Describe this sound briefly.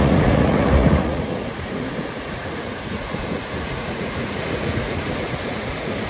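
Ocean surf: waves breaking offshore and foaming up over the sand, rising and falling in surges.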